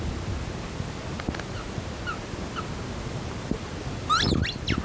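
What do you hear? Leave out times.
Australian shepherd puppy at play.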